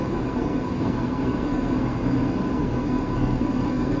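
Steady background hum and hiss with a faint high whine and no distinct events: room noise.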